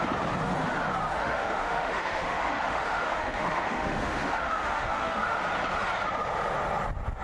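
Rake of passenger coaches passing at speed on steel rails: a loud, steady rush of wheel and rail noise with a wavering high-pitched squeal over it. The noise stops abruptly at the very end.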